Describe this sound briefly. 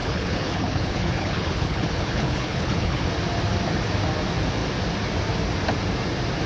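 A steady hum and hiss of background noise, like a fan or air conditioner running.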